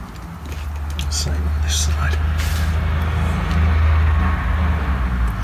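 A low rumble that builds from about a second in and is loudest about four seconds in, with a few faint short scratchy sounds over it.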